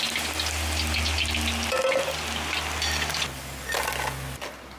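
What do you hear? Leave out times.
Batter-coated stingray strips deep-frying in hot oil, a dense steady crackle and sizzle.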